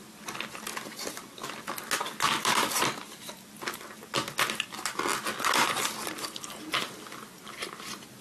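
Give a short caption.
Crinkling and crunching handling noise in irregular bursts, with several louder clusters of rustling and clicks.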